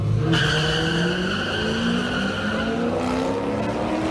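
Two cars, one a C5 Corvette, launching off the line at a drag strip, their engines pulling hard, with the engine note climbing steadily in pitch as they accelerate away.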